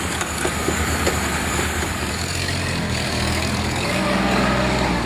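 Engines of a shock-pad mixing machine and a small site dumper running steadily with a low hum, and scattered light clicks. A second, higher engine note joins about two and a half seconds in.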